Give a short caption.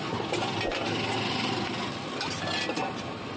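Clatter of metal tins, lids and utensils at a street-food stall over steady background noise.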